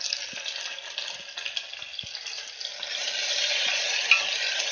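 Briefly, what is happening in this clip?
Sliced onions sizzling in hot oil in a pressure cooker.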